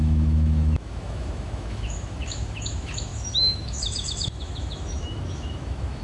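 A low, steady hum cuts off abruptly about half a second in. Then a songbird sings a run of high chirps and short trills in woodland, with one louder chirp about three seconds in, over a quiet outdoor background.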